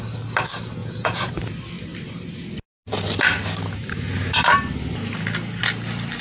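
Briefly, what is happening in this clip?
Kitchen knife chopping fresh coriander on a wooden cutting board.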